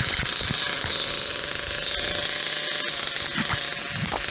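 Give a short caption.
Kyosho Mad Crusher's nitro glow-plug engine idling, warming up just after starting with the glow driver still on and its idle and mixture screws still being tuned. Several sharp knocks cut through.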